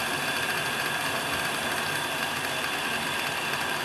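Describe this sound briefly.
Vargo Triad alcohol stove burning under a pot of water being brought to the boil: a steady rushing noise of the flame and heating water.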